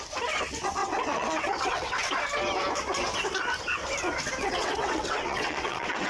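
Domestic chickens clucking, many short calls overlapping one another without a pause.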